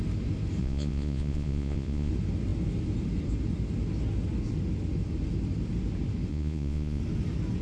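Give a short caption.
Steady cabin noise inside a Boeing 737 airliner on its landing approach: a deep, even rumble of the jet engines and rushing air around the fuselage.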